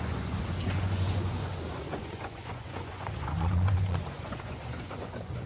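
Wind buffeting the microphone in low rumbling gusts, strongest about three and a half seconds in, over a steady hiss of shallow water trickling through a muddy creek.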